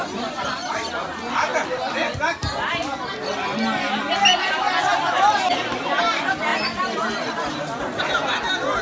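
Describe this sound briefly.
Many overlapping voices of footballers and onlookers calling and chattering across an open pitch during play, without clear words.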